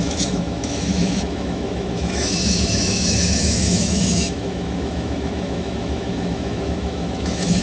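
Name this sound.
knife grinder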